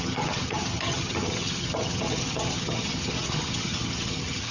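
Sliced onions sizzling in olive oil in a non-stick frying pan on a fairly high heat, stirred with a wooden spoon that taps and scrapes the pan in short, irregular clicks, over a steady low hum.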